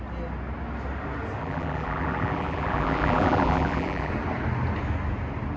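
Road traffic on a city street: a vehicle driving past, its tyre and engine noise swelling to a peak a little past halfway and then fading, over a steady low traffic rumble.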